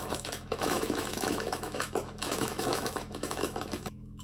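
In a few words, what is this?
chip bag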